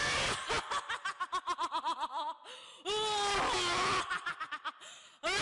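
A woman's loud, theatrical ogre's laugh in character: a long rising cry that breaks into a run of rapid "ha-ha-ha" pulses, followed by two more long cries.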